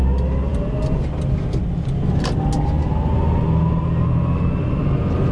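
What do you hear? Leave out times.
Inside the cabin of a 2005 Honda Element 4x4, its four-cylinder engine pulls the car up through the gears to highway speed.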